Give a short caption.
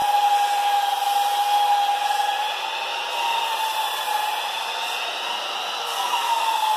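Electric sander running steadily, sanding the hard skin of a bare heel, with a motor whine that wavers slightly in pitch.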